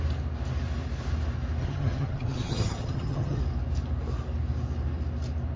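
Noodles being slurped and chewed from cup ramen: a brief slurp about two and a half seconds in and a few small clicks of forks, over a steady low hum that is the loudest sound throughout.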